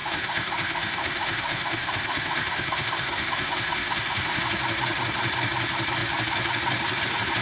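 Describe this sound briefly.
Wooden model steam engine running on compressed air: a rapid, even chuffing of air exhausting from the cylinder with each stroke, over a hiss of air. It grows steadily louder.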